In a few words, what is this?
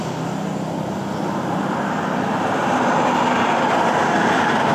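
metal clink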